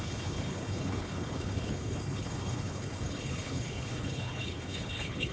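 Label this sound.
road traffic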